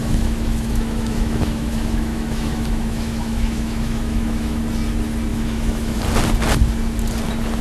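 A steady low hum with a rumble under it.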